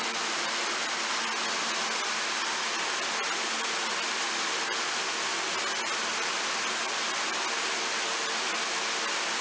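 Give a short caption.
New York City subway train moving through the station: a steady, loud rush of wheel-on-rail noise with a faint hum underneath.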